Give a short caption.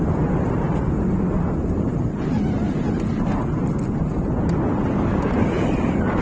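Wind buffeting the microphone of a moving e-bike, with tyre rumble from the concrete path and cars passing on the road alongside. The noise swells and eases in long waves, with a few brief knocks from bumps.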